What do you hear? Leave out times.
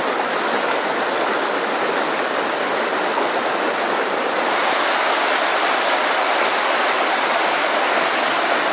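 Small mountain stream rushing over rocks in white-water rapids.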